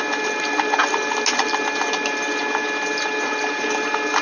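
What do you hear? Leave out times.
Eating by hand: kerupuk crackers crunching and fried rice being chewed, giving irregular sharp crunches and mouth clicks, a few of them louder, over a steady background hum.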